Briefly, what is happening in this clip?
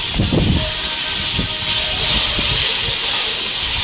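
Cicada buzzing: a steady, high-pitched, hiss-like drone.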